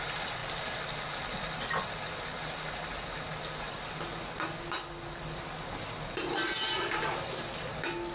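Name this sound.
frying onions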